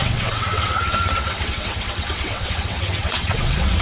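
A small engine running steadily with a low pulsing hum, getting louder about three and a half seconds in, with one sharp click just before.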